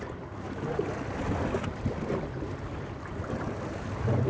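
Wind and sea noise on a boat at sea, with wind rumbling on the microphone.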